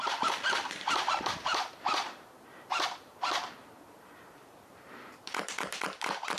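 Airsoft electric gun (AEG) firing strings of shots. The shots break off for about a second and a half just past the middle, then come in a fast run of about seven a second near the end.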